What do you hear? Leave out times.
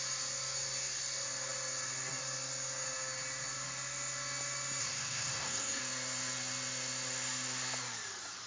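Align T-Rex 250 DFC Pro electric RC helicopter hovering: a steady high whine from the motor over the buzz of the spinning rotor blades.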